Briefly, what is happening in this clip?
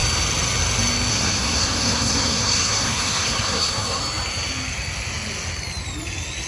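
Corded electric drill spinning a wire brush against an engine block, scrubbing off caked grime: a steady motor whine over a continuous rough scrubbing noise.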